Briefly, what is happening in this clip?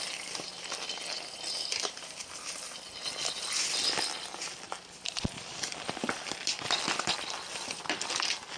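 Thin plastic shopping bag crinkling and rustling as a ferret burrows and digs into it.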